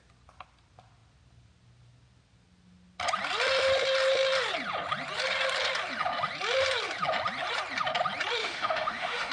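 Stepper motor of a home-built safe autodialer turning the combination dial of an old Yale safe lock. Its whine rises and falls in pitch as it speeds up, slows and reverses, about once a second, with the dial being jiggled back and forth under light tension on the handle. It starts about a third of the way in after a near-silent pause and stops near the end as the lock opens.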